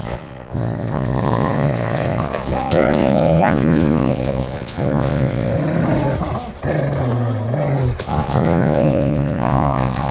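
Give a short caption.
Rottweilers play-growling while tugging on a rope toy: long low growls, one after another with short breaks between them. Sharp clicks and scuffles are scattered through it.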